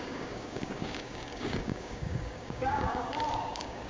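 A cat clawing and pouncing at a fabric couch: soft, irregular thumps and scratches. A person's voice is heard briefly about three seconds in.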